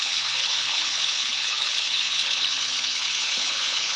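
Skewered chicken and vegetable kebabs frying in oil on a hot flat griddle: a steady, loud sizzle.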